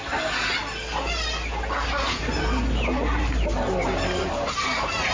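A flock of Dominant Brown D-102 breeder chickens clucking, many short calls from several birds overlapping.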